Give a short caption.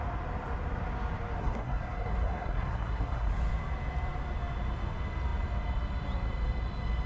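CRRC Zhuzhou light rail vehicle approaching under electric traction.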